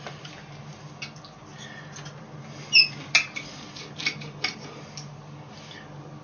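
Knife and fork clinking and scraping against a plate during a meal: scattered light clicks, the loudest about two and a half seconds in with a brief metallic ring.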